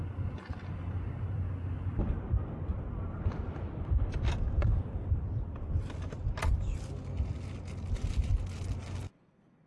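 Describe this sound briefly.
Steady low rumble of wind buffeting the microphone, with scattered clicks and knocks of gear being handled at an open car.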